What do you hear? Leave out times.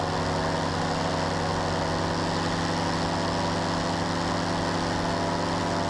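Powered parachute's engine and propeller running steadily in flight.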